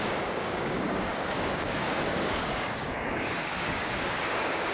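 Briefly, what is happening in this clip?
Whitewater rapids rushing and splashing around a kayak, with spray striking the camera close by; loud and continuous.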